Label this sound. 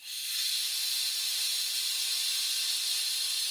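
air tool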